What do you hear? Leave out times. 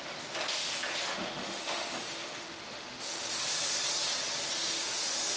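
McDonough band headrig and log carriage running, with a steady machinery hum.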